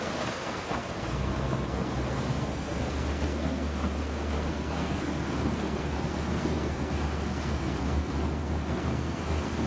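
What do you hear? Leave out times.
Four Mercury Verado 300 hp outboards running at low speed while joystick piloting moves the boat, with propeller wash churning the water behind them.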